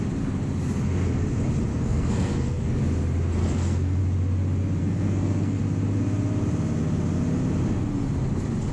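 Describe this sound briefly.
MWM 6.12 TCE six-cylinder turbodiesel of a VW 17.230 EOD bus running under way, heard from inside the passenger cabin with road noise.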